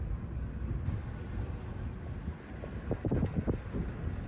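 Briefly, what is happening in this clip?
Truck driving slowly over rough pasture: a steady low engine and tyre rumble with wind noise on the microphone.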